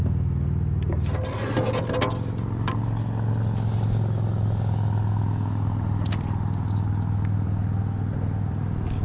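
Steady low drone of road traffic on the bridge overhead. A short burst of scraping and clattering comes about one and a half seconds in.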